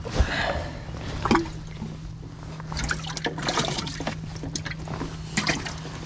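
Water splashing and trickling, with scattered knocks and a steady low hum underneath.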